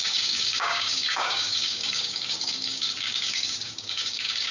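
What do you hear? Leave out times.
Chicken pieces being par-fried in hot oil in a wok: a steady sizzling hiss, with a couple of clinks of a metal spatula against the wok and plate.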